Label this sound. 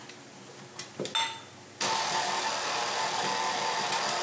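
stand mixer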